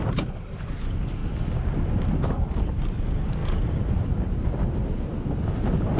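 Wind buffeting the microphone of a bike-mounted camera on a fast road descent, over a low steady rumble of the ride, with a few short clicks. The level dips briefly just after the start, then holds steady.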